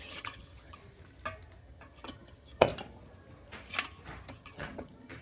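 A metal spoon scraping and clinking in a cooking pot as thick gravy is handled, with a few short knocks and one sharp clink about two and a half seconds in.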